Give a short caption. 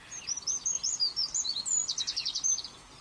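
Outdoor birdsong.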